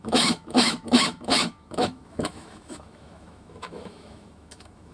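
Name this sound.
impact driver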